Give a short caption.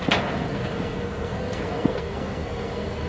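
Canadian Pacific diesel locomotives running slowly through the yard: a steady low engine drone with occasional sharp clicks and clanks.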